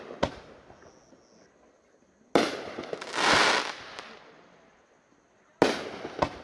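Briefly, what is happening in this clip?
A 2-inch nine-shot shell cake firing.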